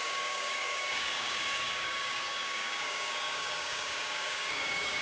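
Handheld hair dryer running steadily on wet hair: a constant rush of air over a thin, steady motor whine.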